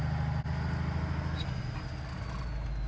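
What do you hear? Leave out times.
Truck engine heard from inside the cab while driving across a stubble field, its note dropping and changing pitch several times as it shifts gears.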